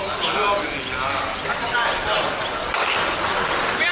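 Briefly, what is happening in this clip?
A softball bat hitting the ball.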